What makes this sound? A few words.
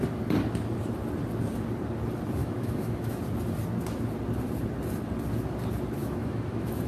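room noise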